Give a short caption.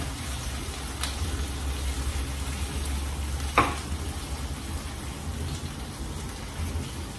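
Liver and hearts sizzling in a frying pan as they reheat, a steady hiss.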